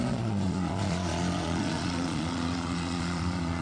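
Two drag-racing cars' engines at wide-open throttle, running side by side down the strip in a steady, continuous engine note.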